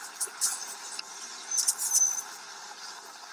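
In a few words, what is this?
traffic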